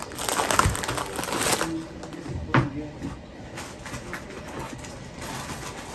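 Crinkling of a plastic food packet being handled and set down on a table, then a single knock about two and a half seconds in, followed by faint small rummaging noises.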